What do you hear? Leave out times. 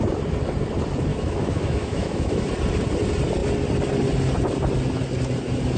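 Motorboat engine running steadily under way, with wind and water rushing past.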